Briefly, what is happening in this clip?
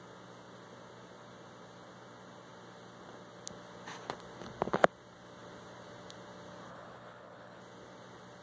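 Steady electrical hum with a faint hiss and no speech.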